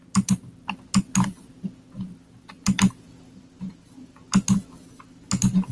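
Computer mouse clicking: a handful of sharp clicks, several as quick press-and-release pairs, spaced irregularly about a second apart, over a faint steady low hum. The clicks are the notes being picked on an on-screen xylophone, whose tones are not heard.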